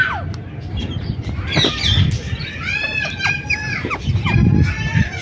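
Rose-ringed parakeets chattering, a run of short, rising-and-falling chirping calls repeated in quick series, with a few sharp clicks among them.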